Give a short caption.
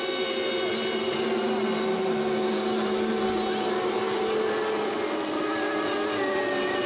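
Several radio-controlled FSR-O 7.5 racing boats running flat out, their small two-stroke glow engines whining at high revs. Several engine notes overlap, some rising and falling in pitch as the boats pass and turn.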